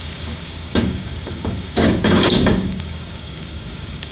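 Balls of bun dough deep-frying in a pot of hot oil, with a steady sizzle. The sizzle flares up briefly about half a second in and more strongly around one and a half to two and a half seconds in, as a fresh ball of dough drops into the oil.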